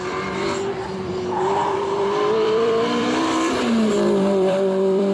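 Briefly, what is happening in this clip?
Lotus Elise's swapped-in Honda K20A four-cylinder engine revving hard, its pitch climbing and dropping again and again as the car accelerates and brakes through a cone course, with tyre squeal at times.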